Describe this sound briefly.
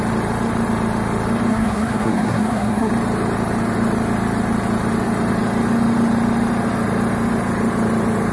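Electric concrete needle vibrator running: its motor drives a flexible shaft to a poker that compacts fresh concrete among the reinforcement bars. A steady, loud mechanical hum with a strong low tone.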